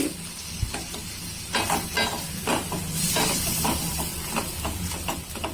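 Thick masala paste frying in oil in a pan while being stirred, with repeated short scrapes of the utensil against the pan over a low sizzle. The paste is being cooked down until the oil separates.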